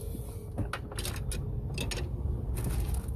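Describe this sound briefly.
Small irregular clicks and taps of a plastic wiring-harness connector and its crimped terminal being worked by hand, over a low steady rumble.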